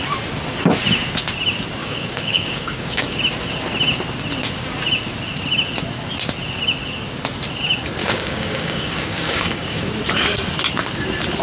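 Insects trilling steadily, with a chirp repeating about twice a second, while a metal spoon clicks and scrapes against small clay pots. A louder knock about half a second in stands out.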